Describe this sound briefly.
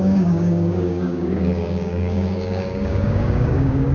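Sport motorcycle engine accelerating hard.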